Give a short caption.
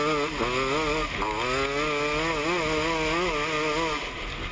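250 cc two-stroke grass-kart engine under race load.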